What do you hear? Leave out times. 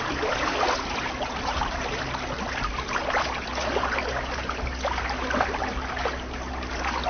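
Small waves lapping and splashing irregularly at a lakeshore, over a steady low rumble.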